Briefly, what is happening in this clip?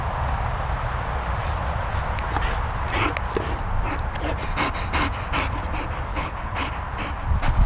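A boxer dog running and playing on grass, with its footfalls and a few short dog sounds.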